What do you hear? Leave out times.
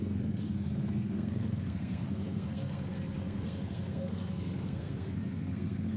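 A steady engine running, a continuous low drone that holds level without revving up or down.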